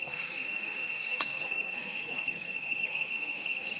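Steady, high-pitched insect chorus: two even tones held without a break. One faint click about one and a half seconds in.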